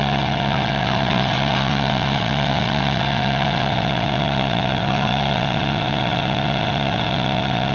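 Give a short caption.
Mini excavator's diesel engine running steadily as the machine travels on its tracks.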